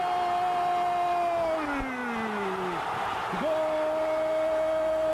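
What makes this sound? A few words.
commentator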